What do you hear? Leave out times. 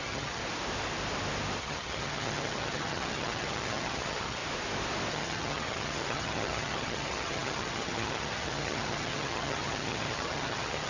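Loud, steady hiss of radio static on the analog FPV video link's audio, the signal weak at long range, with a low hum underneath that comes and goes.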